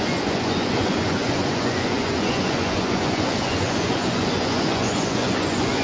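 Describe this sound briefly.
Steady rushing roar of a waterfall, with a few faint high bird chirps over it.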